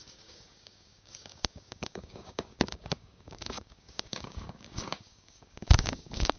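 Handling noise of the recording camera: a run of rustles, taps and clicks as it is picked up and moved over the paper, with a heavy knock about five and a half seconds in and another half a second later.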